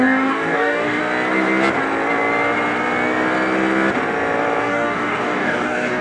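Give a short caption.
Audi R8 LMS GT3's 5.2-litre V10 accelerating hard, heard from inside the cockpit.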